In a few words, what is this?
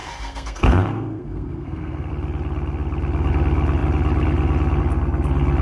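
car exhaust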